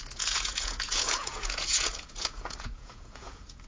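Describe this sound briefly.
Foil trading-card packs being torn open by hand, the wrappers crinkling and crackling in irregular bursts.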